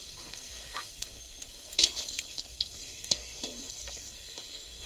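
Mandazi dough deep-frying in hot oil in a metal wok: a steady sizzle, with clinks of a metal turner against the pan, the loudest a sharp knock about two seconds in.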